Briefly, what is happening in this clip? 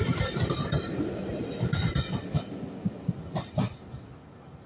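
Railway coaches rolling past, their wheels clicking over the rail joints in groups with a metallic ring, fading away as the last coach draws off.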